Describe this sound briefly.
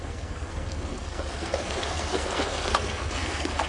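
Sea water washing and splashing against shore rocks in irregular surges, with a steady low rumble underneath.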